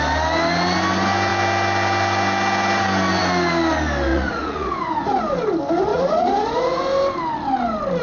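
Home-built brushless DC motor, a Motenergy ME0913 stack driven by a Kelly controller, running with a steady electric whine. The whine then winds down in pitch, rises again briefly and falls away as the motor spins down near the end. The motor runs with some vibration, which the builder puts down to one rotor disc being slightly off-centre.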